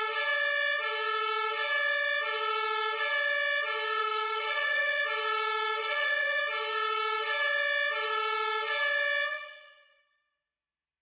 Finally the well known sound of a fire truck siren going.
Hosingen, Einsatzzentrum, Feuerwehrsirene
Schließlich das allseits bekannte Geräusch des Martinshorns.
Hosingen, centre d'intervention, sirène d'un camion de pompiers
Et enfin, le bruit bien connu de la sirène d’un camion de pompiers qui part.